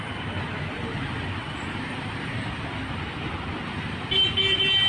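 Steady road traffic noise on a busy city street, with a vehicle horn honking in several short toots near the end.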